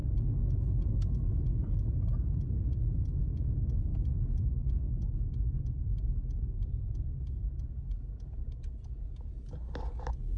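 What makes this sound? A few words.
car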